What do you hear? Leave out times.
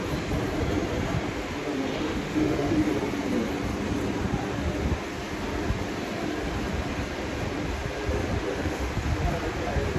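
Electric shaver buzzing steadily as it is worked over the back of the neck during a haircut cleanup, over a constant shop hum.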